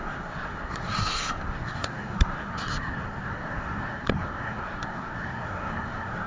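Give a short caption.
A large flock of Canada geese honking without a break, many calls overlapping.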